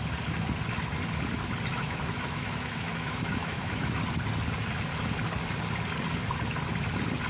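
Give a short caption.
Water splashing and trickling steadily into a pond from a small inflow.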